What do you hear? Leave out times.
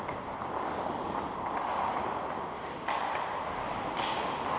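Hockey skates scraping and carving on rink ice in a steady rushing noise, with scattered sharp clacks of sticks and puck on the ice.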